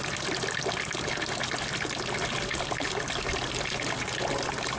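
A stream of water pouring from a pipe into a small pond, splashing steadily on the surface.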